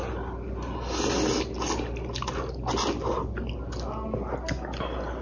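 Two people slurping and chewing thick spicy instant noodles, with a loud slurp about a second in, another sharp one about 2.5 s in, and small wet mouth clicks in between.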